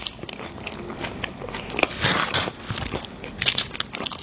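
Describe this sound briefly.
Close-miked chewing of a mouthful of fries in melted cheese sauce.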